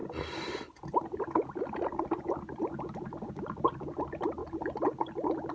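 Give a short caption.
Milk bubbling and gurgling as air is blown through a standard drinking straw into a glass, a continuous fizzy crackle of popping bubbles.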